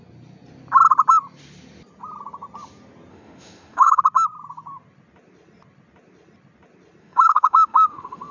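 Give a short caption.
Zebra dove (local perkutut) singing.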